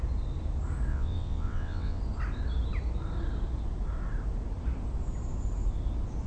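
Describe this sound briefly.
Crows cawing among other bird calls.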